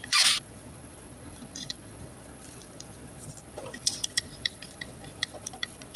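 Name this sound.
screwdriver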